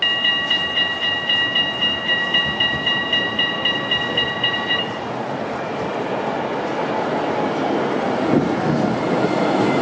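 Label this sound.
tram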